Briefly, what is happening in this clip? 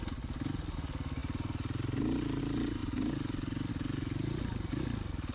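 Husqvarna FE 501's single-cylinder four-stroke engine being ridden on trail, its pitch rising and falling with the throttle.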